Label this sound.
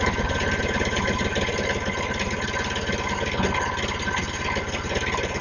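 sawmill engine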